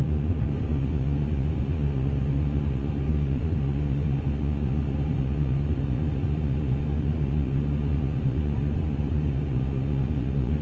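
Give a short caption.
Steady low drone of an ATR 42's turboprop engines and propellers, heard inside the cabin during the climb after takeoff, with faint steady tones above it.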